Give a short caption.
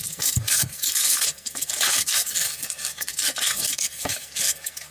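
Tableware and food being handled while a table is set: scattered light clinks and taps, with short bursts of rustling.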